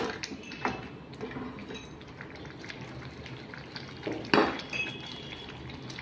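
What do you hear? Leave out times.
Steel ladle scraping and knocking against an earthenware pot while stirring a thick, wet garlic and tamarind paste, in a few irregular strokes with pauses between them.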